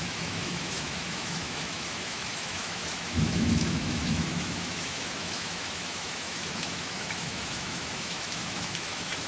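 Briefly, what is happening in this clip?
Heavy rain pouring steadily, with several rolls of thunder.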